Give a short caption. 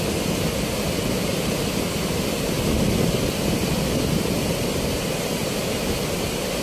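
Muddy floodwater rushing through the open sluice gates of a weir.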